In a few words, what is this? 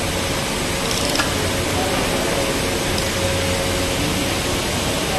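ratchet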